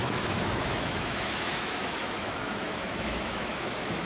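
Swimmers hitting the water off the starting blocks, then a steady wash of splashing as several swimmers race butterfly in the pool.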